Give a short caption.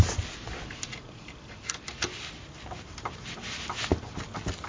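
Hand screwdriver turning a screw into the metal plate at the bottom edge of a sliding door. It makes irregular clicks and light knocks as the tip works in the screw head and the hand shifts against the door.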